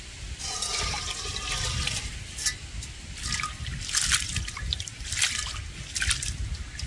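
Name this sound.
water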